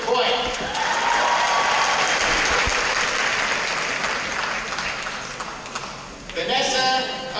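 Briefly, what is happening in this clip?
Audience applauding in a large, reverberant hall.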